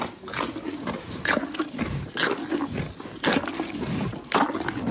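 Black rhino chewing food held up to its mouth, with loud crunches about once a second.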